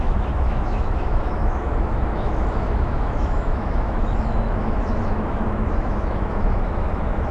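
Steady low outdoor rumble with faint birds chirping high above it.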